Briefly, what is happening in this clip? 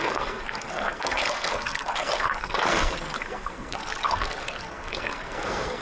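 Moving water on the Pirita River splashing and gurgling.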